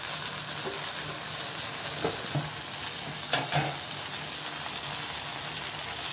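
Onions, tomatoes and green chillies frying in mustard oil in a kadhai, a steady sizzle, with a few short knocks around the middle.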